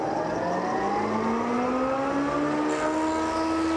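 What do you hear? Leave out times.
Large old thickness planer switched on.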